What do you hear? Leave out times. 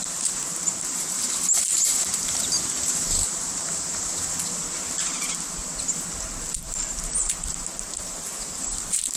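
Carolina wren pecking and picking through seed on a mesh platform feeder: scattered sharp clicks and small rattles of seed.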